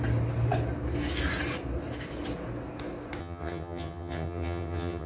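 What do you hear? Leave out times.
Silicone spatula stirring thick melted chocolate ganache in an electric rice cooker's pot: soft scrapes and squishes with scattered light ticks against the pot, over a faint steady hum.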